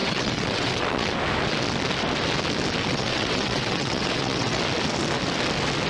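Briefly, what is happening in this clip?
Steady wind rush and buffeting on the microphone of a camera riding on an electric Sky Hunter RC plane, mixed with its motor and propeller, as the plane finishes its takeoff roll and flies at speed.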